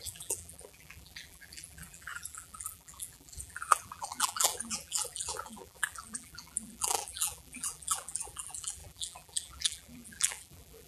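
Raccoons eating from a pile of dry food: faint, irregular chewing, crunching and smacking, busier from about three and a half seconds in.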